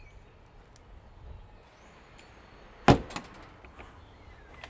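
Wooden front door of a house being swung closed: one sharp knock about three seconds in, then a few faint clicks, over a quiet outdoor background.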